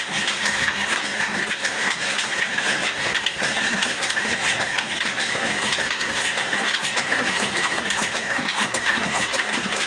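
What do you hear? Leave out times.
Slow-speed Kala diesel oil engine (22 HP, 275 rpm) running steadily, driving belt-driven machinery through a flat belt, with a dense clatter from the engine and drive.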